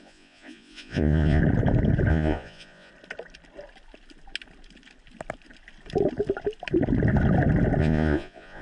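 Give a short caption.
Water heard underwater around a swimming snorkeler.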